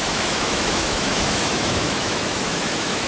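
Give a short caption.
Steady rushing noise, the masking track of a subliminal audio, swelling slightly now and then.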